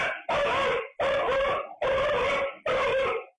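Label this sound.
animal call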